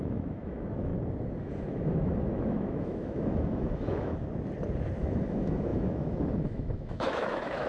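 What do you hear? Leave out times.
Wind rushing over the microphone of a wingsuit pilot's helmet camera in flight: a loud, steady rush that swells and eases.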